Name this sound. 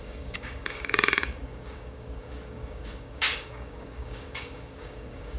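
toucan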